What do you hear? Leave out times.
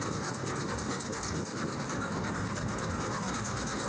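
John Deere 635 Flex header running, with a steady mechanical clatter and rasp from the reciprocating sickle knife and its drives.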